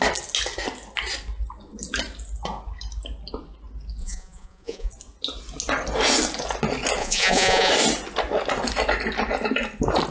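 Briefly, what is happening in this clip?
Close-miked slurping of creamy, sauce-coated carbonara spicy chicken cup noodles, with wet smacking chews between several long slurps.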